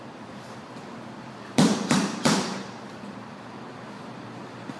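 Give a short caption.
Gloved punches landing on a hanging Life Fitness heavy bag.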